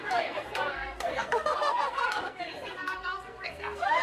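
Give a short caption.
Several women talking and calling out over one another: overlapping chatter.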